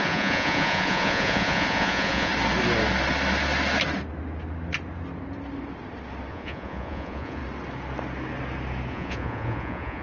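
Street espresso vending machine running as coffee is dispensed into a paper cup. A loud steady whirr stops with a click about three and a half seconds in, then a lower machine hum continues with a few sharp clicks.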